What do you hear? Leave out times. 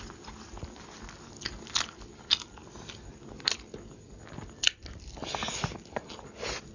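Close-up eating sounds of rice mixed with kadhi, eaten by hand: wet chewing and lip smacking, with many short clicks and fingers squishing the rice against a steel plate.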